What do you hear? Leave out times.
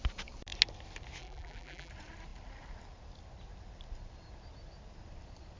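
A cast with a baitcasting rod and reel.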